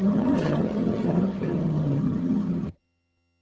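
Car engine revving, its pitch rising and falling several times, then cutting off suddenly about three seconds in.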